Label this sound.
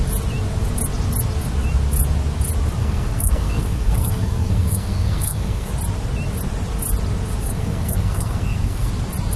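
insect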